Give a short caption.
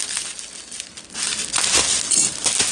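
Plastic bubble wrap crinkling and rustling as it is handled and pulled off a replacement laptop keyboard.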